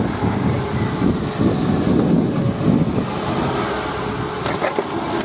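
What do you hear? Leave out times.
A Renault car's engine running as the car is driven back and forth over a full-face motorcycle helmet. Sharp cracks and crunches come several times as the helmet shell gives way under the tyre.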